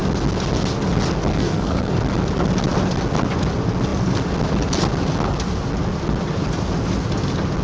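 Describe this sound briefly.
Steady low road and engine rumble inside a moving car's cabin, with scattered faint crackles over it.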